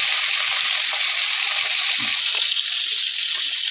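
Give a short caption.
Fish slices frying in hot oil in a steel wok, a steady high sizzle.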